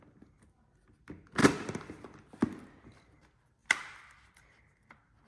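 Polymer Roni pistol carbine conversion kit being closed up around a Glock-style CO2 air pistol: three sharp plastic clacks about a second apart, the first the loudest, with light handling rattle between them.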